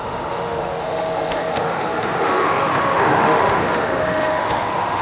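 A G-scale model railcar passing close by: the whine of its electric motor and gearing grows louder to a peak around the middle, then eases off, with scattered light clicks from its wheels on the track.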